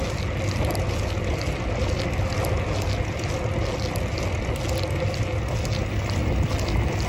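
Steady wind rush and low rumble on the microphone of a moving bicycle, with faint scattered ticks.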